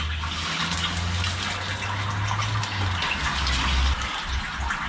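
Water running steadily into a stainless-steel sink, an even splashing hiss with a few faint drips and ticks, over a low steady hum.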